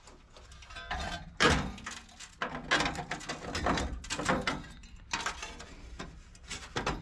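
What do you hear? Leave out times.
Metal clicking, scraping and clanking as nuts are run off with a nut driver and an evaporator fan motor with its bracket is worked loose from the sheet-metal fan shroud.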